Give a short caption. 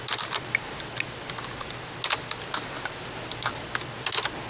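Typing on a computer keyboard.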